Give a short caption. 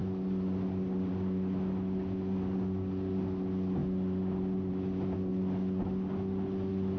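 Motorboat engine running at high speed.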